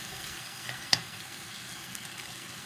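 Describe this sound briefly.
Diced bell peppers and onions sizzling in sauce in a non-stick kadhai as they are stir-fried with a wooden spatula: a steady hiss with intermittent scraping and two sharp knocks.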